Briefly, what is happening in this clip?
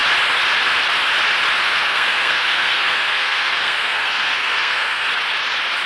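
Audience applauding steadily, slowly fading over the long stretch.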